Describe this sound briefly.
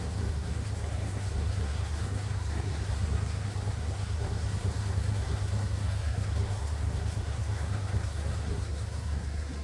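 1955 Cadillac Series 62's 331 cubic-inch overhead-valve V8 idling steadily, heard up close in the open engine bay.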